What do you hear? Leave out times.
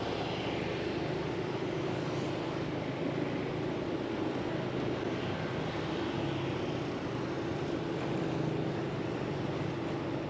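Steady city street traffic and engine hum heard on the move through a busy motorbike street.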